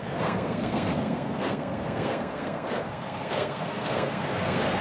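Footsteps crunching on shingle, a sharp crunch about every half second to second at walking pace, over a steady rush of surf and wind.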